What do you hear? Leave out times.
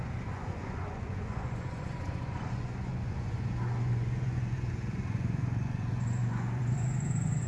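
Street traffic: a steady low hum of small motorcycle and tricycle engines running.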